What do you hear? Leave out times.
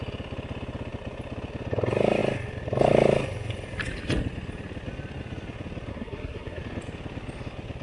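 Off-road motorcycle engine running steadily.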